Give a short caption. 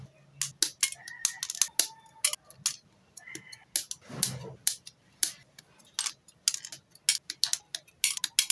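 Hobby side cutters snipping plastic model-kit parts off the sprue: a long run of sharp, irregular clicks, some coming in quick pairs.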